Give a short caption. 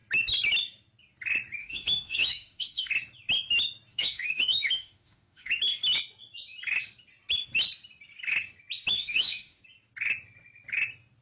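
Kutilang emas (ruby-throated bulbuls) calling noisily: a rapid, unbroken string of short, loud chirping calls that overlap one another. This is a lure recording (suara pikat), played to draw wild kutilang emas to a trap.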